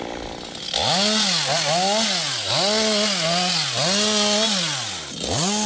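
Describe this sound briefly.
Stihl two-stroke chainsaw cutting eucalyptus limbs, its engine revved up and down in quick repeated surges.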